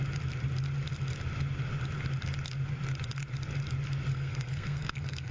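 Inside a car being driven hard: a steady low engine and road drone, with rain pattering and ticking on the body and windshield.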